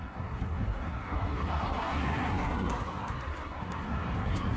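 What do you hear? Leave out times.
Road traffic on a wide urban road: cars passing one after another, each a swelling rumble and tyre hiss.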